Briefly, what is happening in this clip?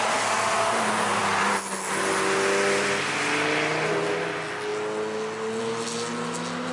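Cars being driven hard through a corner of a race track, one after another: engine notes drop as they brake and rise as they accelerate away, with tyre squeal on top. There are two main loud passes.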